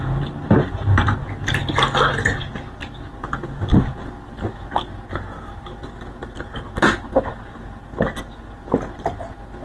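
Close-up eating sounds: chewing and mouth clicks, light knocks of fingers and dishes on a ceramic plate, and sips of water from a glass near the end. A few sharper knocks stand out, about three and a half seconds in and about six and a half seconds in.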